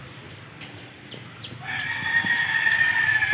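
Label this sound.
rooster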